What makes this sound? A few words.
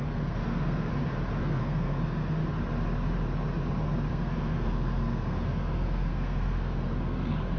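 boat engine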